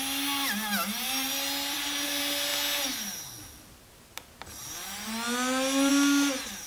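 Small DC motor of a cordless rotary multitool, out of its housing, spinning up with a high whine, briefly dipping in pitch about half a second in, then winding down; after a couple of clicks it spins up again and winds down near the end. It runs again when reconnected with reversed polarity, though it would not turn after a cutting disc jammed.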